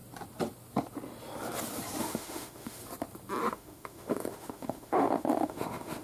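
Hands handling a small cardboard box: scattered scrapes, taps and rustles of cardboard being turned over and its lid worked open, with a sharp click near the end.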